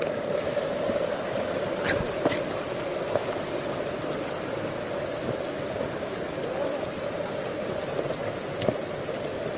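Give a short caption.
Shallow mountain stream running over rocks, a steady rush of water through small riffles, with a few faint clicks here and there.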